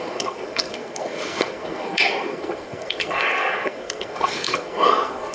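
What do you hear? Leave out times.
Close-up chewing of Chapagetti black-bean noodles and beef sirloin, with wet mouth clicks and sharp chopstick clicks against a plate.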